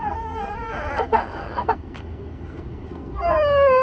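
A young girl whimpering and crying in a sulk: several short, wavering high cries in the first two seconds, then one long drawn-out wail near the end.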